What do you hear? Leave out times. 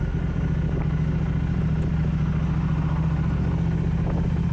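Triumph Speed Twin 1200 parallel-twin engine heard from the rider's seat while riding.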